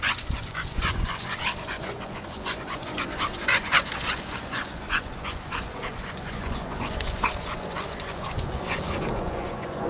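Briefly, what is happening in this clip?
Two dogs, a blue-nose American Staffordshire terrier and a pit bull puppy, play-fighting: panting and scuffling with many short, sharp clicks and snaps.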